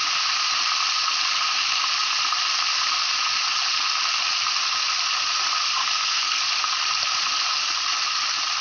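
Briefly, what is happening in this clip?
Whole turmeric-rubbed fish frying in hot oil in a wok, the oil sizzling with a steady hiss.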